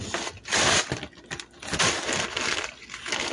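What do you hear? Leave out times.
Ice poured from a plastic bag into a plastic immersion-blender cup, a long rattling rush of small ice pieces.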